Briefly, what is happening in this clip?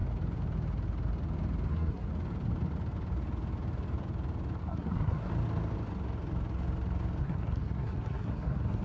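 Kubota M7970 tractor's diesel engine running steadily at idle.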